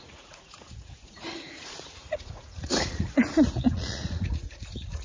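Young black calf snuffling and nosing right at the microphone, with a few short low grunts and a sharp knock about halfway through.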